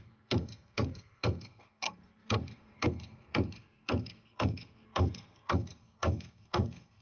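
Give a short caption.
Hammer driving long nails into timber framing.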